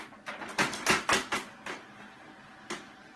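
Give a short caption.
A laser printer feeding out pages, with irregular bursts of sharp clicks and clacks of its mechanism and the paper, while a cat paws at the sheets as they come out.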